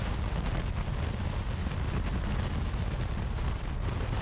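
Loud wind buffeting the microphone over the rumble of a passenger train running at speed, passing close alongside a line of goods wagons on the next track.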